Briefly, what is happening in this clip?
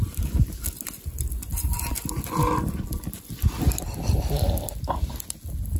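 Campfire crackling under a steel grill grate while a spatula scrapes under a burger patty and lifts it off, over a steady low rumble.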